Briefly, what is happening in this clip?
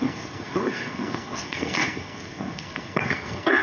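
Two Chihuahua puppies play-fighting on a fleece-covered sofa: soft scuffling of paws and bodies on the blanket.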